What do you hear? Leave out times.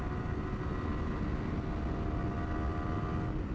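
Yamaha R15's single-cylinder engine accelerating hard.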